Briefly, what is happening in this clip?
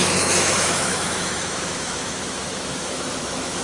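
A truck passes close by on a wet road.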